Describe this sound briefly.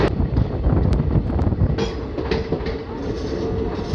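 Goa Express passenger train running on the rails: a loud rumble of wheels on track with clickety-clack over the rail joints and a thin squeal of the wheels.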